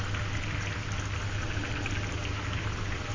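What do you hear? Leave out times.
Coconut-milk egg gravy simmering in a pan: a steady fine bubbling and popping over a low steady hum.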